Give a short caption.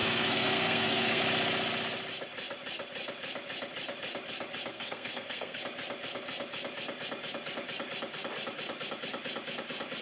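Circa-1896 model steam engine running very fast on compressed air: a loud, steady rush of exhaust air with a held whine.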